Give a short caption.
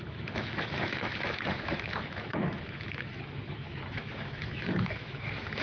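Rustling and crinkling of plastic sheeting and debris being handled close to the microphone as remains are gathered by hand from an opened coffin, with scattered clicks.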